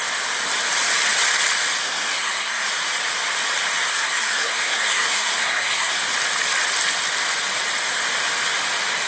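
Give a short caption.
Sea waves washing onto a sandy beach.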